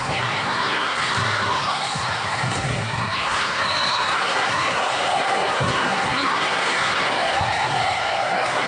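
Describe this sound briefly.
Busy gymnasium ambience: many overlapping voices chattering and calling out, with volleyballs thumping on the hard floor and being struck, echoing in the large hall.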